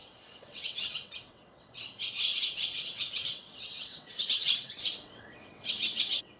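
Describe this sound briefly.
Barn swallow nestlings begging as a parent comes to the nest to feed them.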